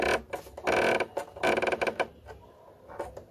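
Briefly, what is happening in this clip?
Plastic control dials on an Usha Janome Allure DLX sewing machine being turned by hand, clicking and rattling through their settings in two short spells: first the stitch-length dial.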